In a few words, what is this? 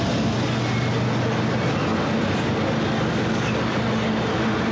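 freight train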